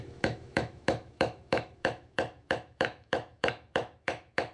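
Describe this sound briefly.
Small hammer lightly tapping a pin into a hole drilled through a cow-horn powder horn into its walnut base plug.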